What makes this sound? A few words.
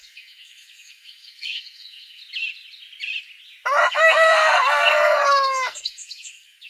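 rooster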